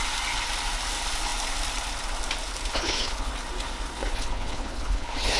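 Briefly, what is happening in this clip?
Liquid egg whites sizzling in a hot frying pan.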